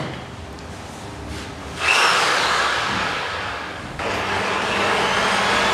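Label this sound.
angle grinder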